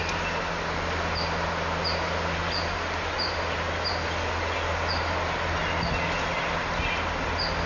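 Steady low drone of a distant ALCO WDG 3A diesel locomotive approaching, with a bird's short high chirp repeating about every two-thirds of a second over it.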